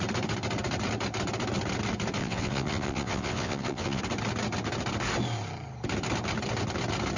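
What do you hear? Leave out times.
Supercharged V8 of a vintage front-engine dragster running at idle with a loud, rough, crackling cackle, broken by four brief drops in level.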